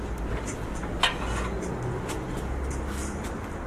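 Light metallic clinks and taps as a length of V-notched steel angle iron is handled in a workbench vise, with one sharper clink a little over a second in.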